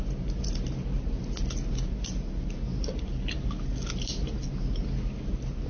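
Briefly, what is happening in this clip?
Cooked shell-on shrimp being peeled by hand and eaten: scattered crackling snaps of shell and chewing, in clusters, over a steady low hum.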